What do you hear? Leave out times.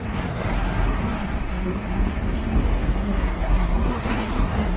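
Steady motor vehicle engine and road noise, a continuous low rumble, while driving in traffic among trucks.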